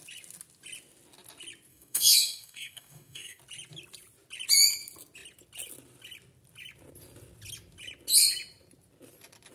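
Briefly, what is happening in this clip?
Pet budgerigars chirping and warbling in quick, short notes.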